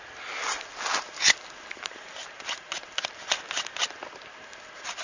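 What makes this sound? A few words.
knife whittling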